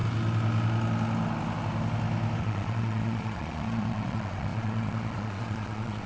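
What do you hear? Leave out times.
A motor engine running steadily at a constant low pitch, a continuous drone with a slight pulse and no revving.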